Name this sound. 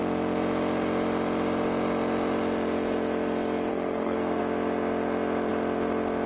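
generator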